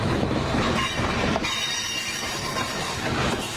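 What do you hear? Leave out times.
Freight train of centerbeam lumber flatcars and a tank car passing at close range.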